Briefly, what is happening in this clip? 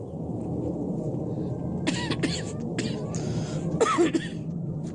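Nesting hens making low-pitched, continuous grumbling calls, from an annoyed hen crowded on her nest.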